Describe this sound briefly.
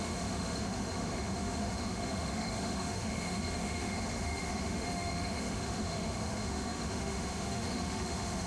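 Cessna Citation Sovereign's twin Pratt & Whitney Canada PW306C turbofans running steadily at low power on the runway: a constant high whine over a low rumble, with no spool-up.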